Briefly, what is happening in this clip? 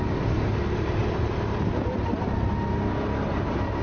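Onboard sound of Sodi rental race karts' engines running at racing speed. The engine note climbs and dips slowly as the throttle opens and eases through the corners, with other karts' engines running close by.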